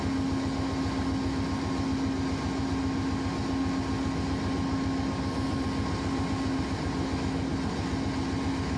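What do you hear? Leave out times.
Amtrak GE P42DC Genesis locomotive's diesel engine running steadily at a standstill close by, a loud constant drone with a strong steady hum.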